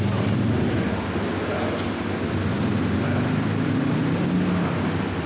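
Ford GT GT1 race car's 5.3-litre Roush Yates V8 idling steadily, its low note wavering slightly.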